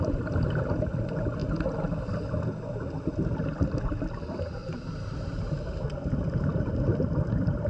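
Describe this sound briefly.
Scuba diver's regulator breathing and exhaled bubbles, heard underwater.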